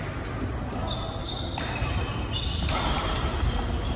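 Badminton rally: a few sharp racket strikes on the shuttlecock about a second apart, with shoes squeaking on the wooden court floor, echoing in a large hall.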